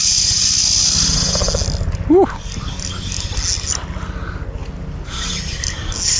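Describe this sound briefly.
Spinning reel being wound in, its retrieve heard as stretches of high whirring hiss, over a steady low hum.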